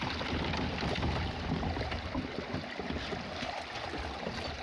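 Water splashing and sloshing beside a kayak as a hooked brook trout is fought at the side of the boat and scooped up in a landing net, with many short irregular splashes.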